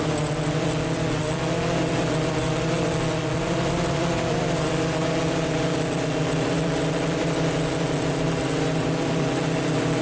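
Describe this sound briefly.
DJI Phantom FC40 quadcopter's motors and propellers whining steadily in flight, with a thin high-pitched steady tone above them.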